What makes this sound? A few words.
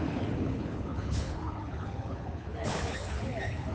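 roller coaster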